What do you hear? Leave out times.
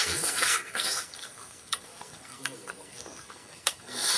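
Close-up eating sounds from people chewing rice and beef leg by hand. Chewing and mouth noises come in three bursts.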